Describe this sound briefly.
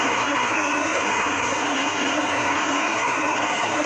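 Hyundai crawler excavator's diesel engine and hydraulics running, a loud steady drone with a whine.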